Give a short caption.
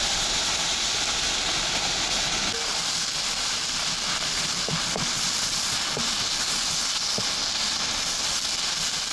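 Chicken pieces and sliced onions sizzling and frying in a wide black pan: a steady hiss whose tone shifts abruptly several times.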